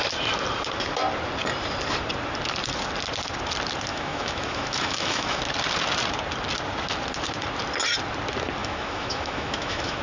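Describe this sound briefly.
Wood campfire crackling, with scattered rustles and light clicks of food and wrapping being handled on a slatted aluminium camp table.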